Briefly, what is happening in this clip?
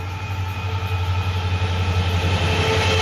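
Indian Railways WDG-4 and WDG-4D diesel locomotives, EMD two-stroke engines, working in multiple as they approach. Their deep engine rumble grows steadily louder, with steady higher tones over it.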